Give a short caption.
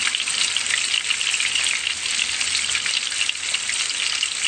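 Pieces of skin-on fish frying in hot oil in a pan: a steady, dense sizzle and crackle.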